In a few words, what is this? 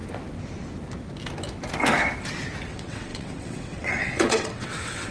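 knock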